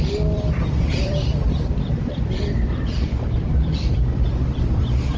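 Birds chirping in short, high calls about once a second, over a steady low rumble.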